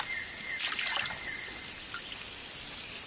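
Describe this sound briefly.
Outdoor forest ambience: a steady high insect drone.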